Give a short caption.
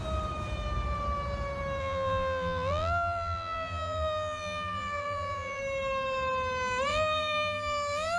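Fire engine siren responding.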